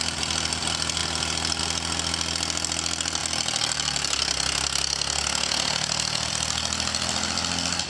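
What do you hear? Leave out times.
McCormick International D-326 tractor's diesel engine running loudly and steadily, its note shifting a few times as the tractor is driven off.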